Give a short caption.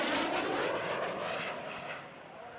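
Jet noise from a Northrop F-5 fighter's twin turbojet engines on a low pass.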